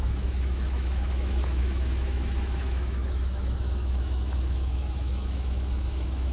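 A steady low rumble with a hiss spread above it, holding at an even level throughout.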